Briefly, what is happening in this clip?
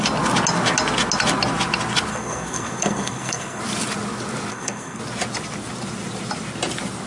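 Scattered light metallic clicks and ticks as a cam gear holder tool is fitted and its knobs are run up by hand onto the diesel engine's cam gears.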